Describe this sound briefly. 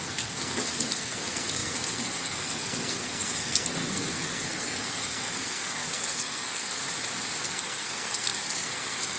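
Heavy rain pouring steadily in a thunderstorm.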